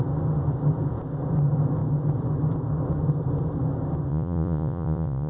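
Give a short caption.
A car driving at steady speed, heard from inside the cabin: engine and tyre road noise as a steady low hum.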